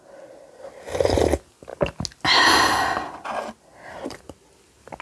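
Close-miked eating sounds of banquet noodles: a rising slurp about a second in and a longer, louder slurp from about two and a half seconds, with a few short clicks between them.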